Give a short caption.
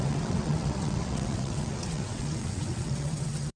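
Steady low hum of an engine running.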